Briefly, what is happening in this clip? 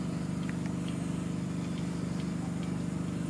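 A steady low engine hum from a motor running nearby, with a few faint light clicks.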